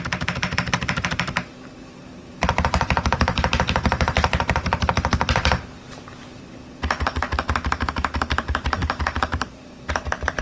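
Stabilized keys (shift and Enter) of a Thinkway Tauche.T 301 mechanical keyboard pressed rapidly, about eight strokes a second, in four runs with short pauses between. The stabilizers sound well dampened, their noise well controlled, which the reviewer judges a clear improvement.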